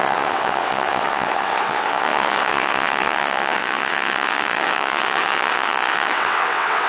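Football stadium crowd noise: a steady din of many voices from the stands, with no single event standing out.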